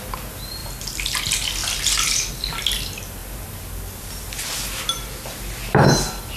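Strained lemon juice poured from a ceramic bowl into a plastic jug, splashing for about two seconds and then dripping. About five and a half seconds in, the bowl is set down on a wooden board with a sharp knock, and a lighter knock follows.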